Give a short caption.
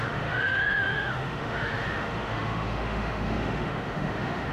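Motorbike engine running in slow city traffic, with a steady low hum of engines and road noise.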